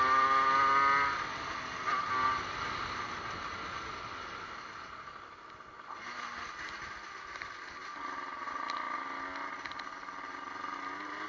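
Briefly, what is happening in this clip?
Small dirt bike engine under way, heard from the rider's position.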